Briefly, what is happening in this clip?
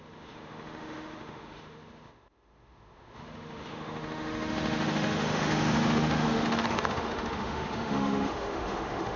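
An engine running with a steady hum.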